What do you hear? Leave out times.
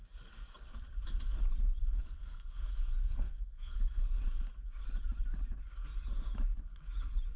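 Wind buffeting the camera's microphone: a gusty low rumble that rises and falls.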